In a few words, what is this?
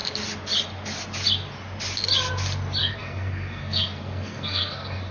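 spray can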